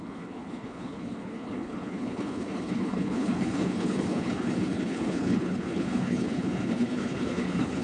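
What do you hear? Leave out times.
An EF65 electric locomotive hauling a Seibu 101 series train set runs through the station without stopping.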